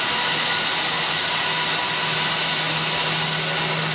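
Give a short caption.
Airbus A321 taxiing, its two jet engines running steadily at low taxi thrust.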